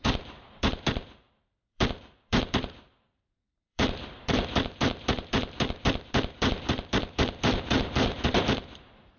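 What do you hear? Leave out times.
Zastava M92 PAP AK pistol in 7.62x39 firing semi-automatic: about seven spaced shots, a short pause.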